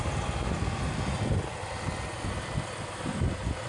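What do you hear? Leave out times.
Small engine of a turf utility sprayer vehicle running steadily as it drives slowly across the green, its pitch drifting a little.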